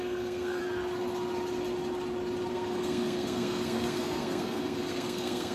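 Roller coaster lift mechanism running as a loaded train is hauled up a steep lift hill: a steady mechanical hum with one constant tone.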